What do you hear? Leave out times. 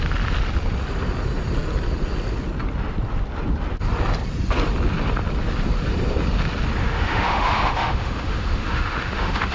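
Polygon Siskiu N7 mountain bike riding down a dirt trail: steady tyre noise on loose dirt and gravel under a heavy low wind rumble on the microphone, with occasional clicks and rattles from the bike.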